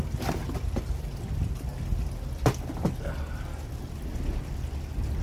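A few short knocks and scrapes of a plywood door being taken off a brick pizza oven's opening, the loudest about two and a half seconds in, over a low steady rumble.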